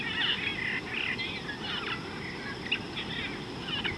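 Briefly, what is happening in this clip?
Wild birds chirping in scattered short bursts.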